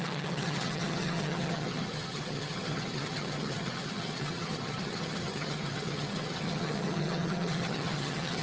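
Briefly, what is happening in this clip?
Water jets of an automatic car wash spraying against the car's windshield and body, heard from inside the car as a steady rush that swells louder and eases off several times as the spray passes over.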